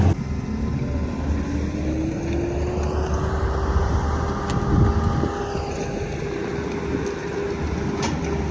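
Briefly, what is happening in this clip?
Tractor running under load as it tows a Massey Ferguson 1842S small square baler through wheat straw: a steady heavy engine drone with a faint regular beat from the baler working.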